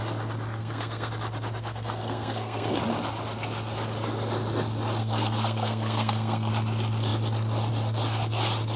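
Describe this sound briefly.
Detailing brush scrubbing foamed interior cleaner into a leather car seat, a fast run of rubbing strokes.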